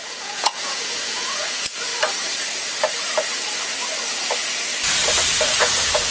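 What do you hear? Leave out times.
Onion-tomato masala frying in a nonstick pan: a steady sizzle with the scrape and tap of a spatula stirring.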